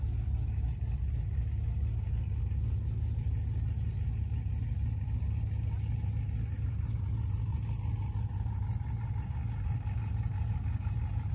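Truck engine running with a steady low rumble.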